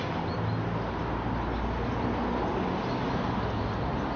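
Steady outdoor noise, an even rushing hiss with a low hum under it, and a few faint bird chirps.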